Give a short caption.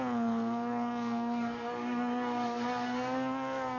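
Autobianchi A112's four-cylinder engine run at high revs through a gymkhana course.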